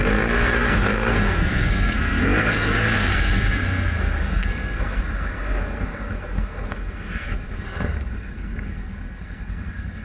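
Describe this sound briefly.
Can-Am Renegade 1000 ATV's V-twin engine under way, revving up in several throttle bursts and easing off between them.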